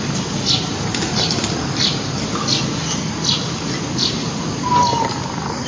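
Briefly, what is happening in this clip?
Small birds chirping.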